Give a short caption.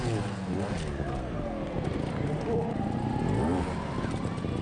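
Sherco trials motorcycle engine blipped in short revs that rise and fall in pitch as the bike is hopped and balanced across rocks, with a voice over the arena loudspeakers running alongside.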